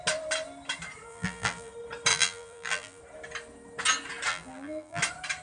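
Steel tyre irons striking and prying at a truck tyre on its steel lock-type rim: irregular sharp metal clanks, about a dozen, each with a short ring.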